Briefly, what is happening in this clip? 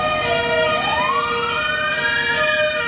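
Fire engine on an emergency run.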